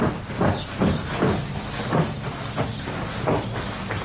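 Footsteps in a carpeted hallway, an uneven run of soft thumps about two a second.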